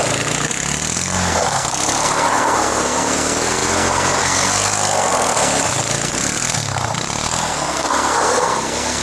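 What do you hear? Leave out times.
Kymco Maxxer 300 quad's single-cylinder four-stroke engine revving hard and falling back again and again during controlled power slides. A hiss of spinning tyres on gravel and slush runs under it.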